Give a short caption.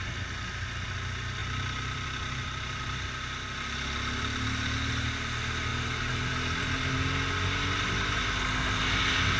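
Motorcycle engine running while riding, its revs rising and falling repeatedly, over a steady rushing noise of wind on the mounted camera.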